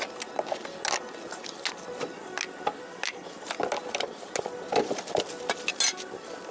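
Drift trike parts being unpacked from a cardboard box: a string of knocks and clatters as wheels and parts are lifted out and set down, with crinkling plastic wrap.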